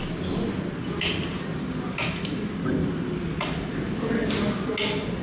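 Hafted stone axe chopping into a standing tree trunk, five sharp knocks at uneven intervals of about a second, heard from a display screen's small speaker.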